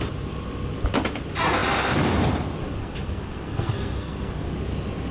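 Heavy walk-in freezer door swinging shut: a couple of sharp clicks about a second in, then a rising rush that ends in a heavy thud about two seconds in, over a steady low hum. This is the door closing that traps him inside.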